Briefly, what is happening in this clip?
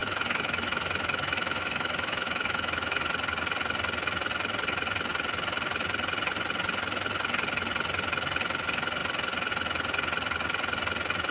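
Car engine idling steadily, with a steady high whine over it, while water is poured into the open radiator filler neck; the engine is run so fresh water circulates and flushes the dirty water out of the engine block.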